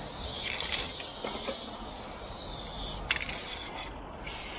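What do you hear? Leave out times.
Aerosol spray paint can hissing in repeated bursts, starting and stopping many times as lines are sprayed onto the metal side of a train wagon, over a steady low rumble.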